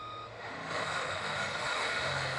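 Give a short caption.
Tracked forestry mulcher clearing brush.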